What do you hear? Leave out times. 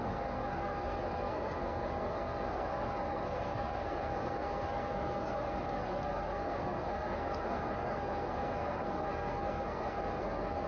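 Taiwan Railways R100-class diesel-electric locomotive idling while standing, a steady low engine rumble with a constant whine held on one pitch.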